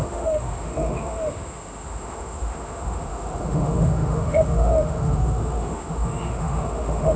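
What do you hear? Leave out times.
Spotted doves (turtledoves) cooing: short phrases of several low notes, repeated again and again, over a steady high insect drone and a low rumble.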